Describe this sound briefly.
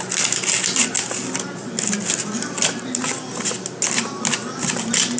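Small plastic spoon stirring and scraping a water-and-powder frosting mix in a plastic candy-kit tray: quick, irregular light clicks and taps.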